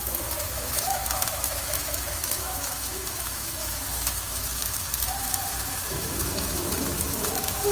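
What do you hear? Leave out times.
Chicken leg quarters sizzling and crackling on an electric grill over its glowing heating elements, a steady fine crackle with little spits of fat.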